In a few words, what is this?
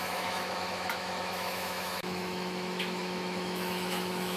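cordless driver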